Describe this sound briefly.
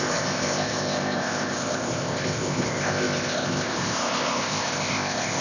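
Koblenz rotary floor machine running steadily, its motor humming as the pad scrubs soapy solution across a vinyl floor.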